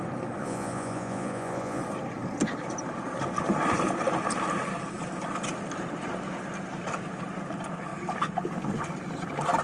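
A small motorboat's engine idles with a steady low hum, while water laps and splashes against the hull. A few short louder splashes or knocks come through, one about three and a half seconds in and one near the end.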